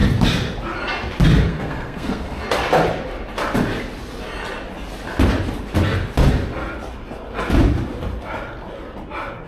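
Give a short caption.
Boxing gloves landing during sparring: irregular padded thumps and slaps of punches on gloves and headgear, often in quick pairs or bunches.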